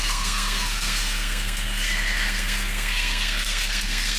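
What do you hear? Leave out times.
A TV drama's soundtrack playing: a steady noisy wash with faint, muffled voices under it.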